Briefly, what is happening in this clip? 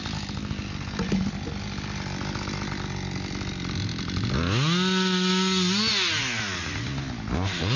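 Two-stroke chainsaw idling between cuts and revved up to full throttle several times.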